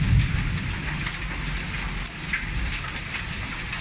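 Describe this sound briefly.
Heavy rain pouring steadily.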